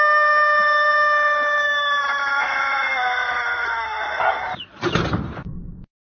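Rooster crowing one very long held crow that sags slightly in pitch and breaks off about four and a half seconds in. A brief burst of scuffling noise follows as the bird collapses onto the ground.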